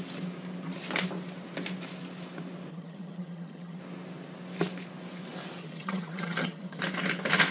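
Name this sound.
test leads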